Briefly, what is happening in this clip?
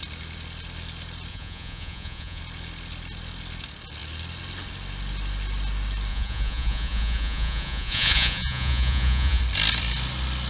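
1955 Allis-Chalmers tractor engine just after starting, idling steadily.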